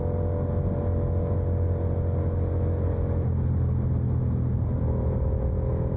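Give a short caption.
Yamaha YZF-R7's parallel-twin engine and exhaust under way.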